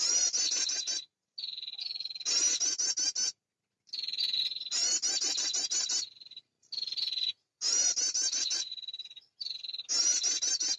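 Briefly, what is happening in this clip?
Lure recording of a female prinia (perenjak) calling for males.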